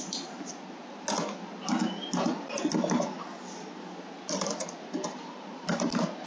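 Computer keyboard typing, faint, in short irregular clusters of keystrokes as a word is typed and partly deleted.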